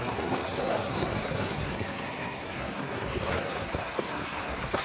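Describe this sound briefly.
Wind buffeting the microphone over a steady rush and lapping of choppy sea water.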